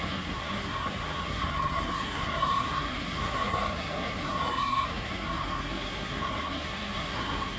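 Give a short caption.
Heavy diesel engines of an excavator and dump trucks running steadily.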